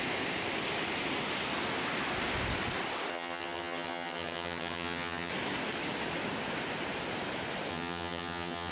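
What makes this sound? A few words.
waterfall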